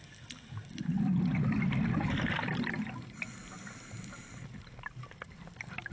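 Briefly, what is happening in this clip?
Scuba regulator breathing heard underwater.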